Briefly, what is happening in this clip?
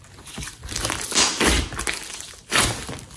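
Hands squeezing, stretching and poking a large mass of glossy slime mixed with clay and glitter: sticky squelches, crackles and soft pops in irregular bursts.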